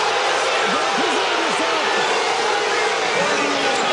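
Steady noise of a large arena crowd, with single voices shouting out of it here and there.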